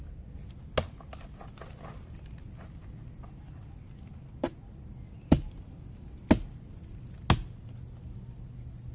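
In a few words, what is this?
chopping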